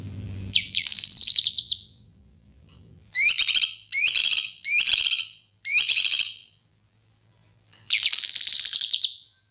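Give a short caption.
A kinoi leafbird singing: a varied run of short, loud, high chattering phrases with pauses between them.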